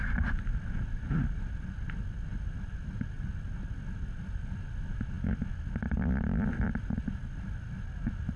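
ATV engines running, with a steady low rumble and wind buffeting the microphone. It is louder at the start and again about six seconds in.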